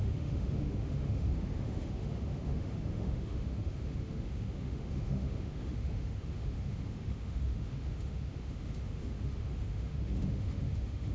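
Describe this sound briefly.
Heavy rain falling steadily, picked up by a mobile phone's microphone, with a deep, even rumble underneath.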